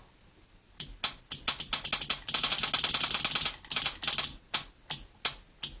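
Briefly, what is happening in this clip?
Marine starter solenoid clicking on the bench as its test switch is flicked on and off, which shows the solenoid is good.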